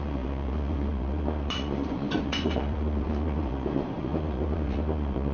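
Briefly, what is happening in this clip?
Class 142 Pacer diesel railbus running along the line.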